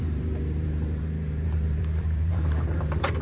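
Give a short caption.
A motor starts up and runs with a steady low hum.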